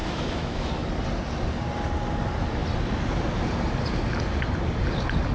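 Wind buffeting an action camera's microphone, a steady low rumble, with a few faint small clicks near the end.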